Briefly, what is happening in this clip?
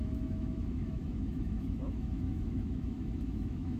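Steady low rumble of an airliner's cabin during landing rollout, as engine and runway noise come through the fuselage while the jet slows and turns off toward the taxiway.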